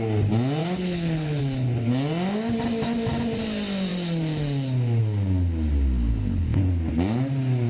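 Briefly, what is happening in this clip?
A Honda Civic's four-cylinder engine is free-revved through an HKS chambered axle-back muffler.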